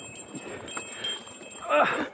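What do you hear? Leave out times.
2013 Specialized S-Works Enduro 26 mountain bike riding over a dirt trail: tyre noise with a steady run of knocks and rattles from the bike over the rough ground.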